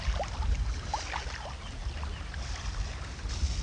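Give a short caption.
Wind rumbling on the microphone, with scattered small splashes and trickles of shallow seawater around people wading and reaching into the water.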